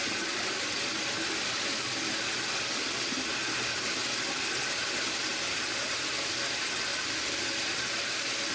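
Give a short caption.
Ruwac Patriot Pro 453 CFM industrial vacuum running hooked up to a 30-inch floor grinder grinding concrete: a loud, steady rushing of suction and grinding that holds even throughout.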